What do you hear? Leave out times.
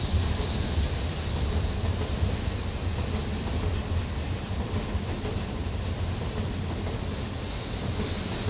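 E657-series electric limited express train running past.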